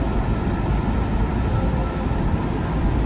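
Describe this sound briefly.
Steady, unbroken roar of a large waterfall, with a heavy low rumble.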